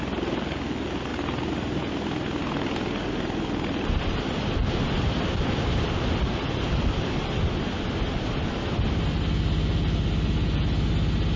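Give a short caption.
MV-22 Osprey tiltrotor engines and proprotors running.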